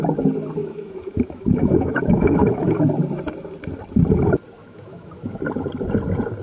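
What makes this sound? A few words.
air bubbles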